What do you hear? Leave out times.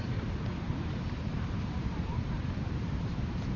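Steady low rumble of wind on the microphone over the wash of sea surf.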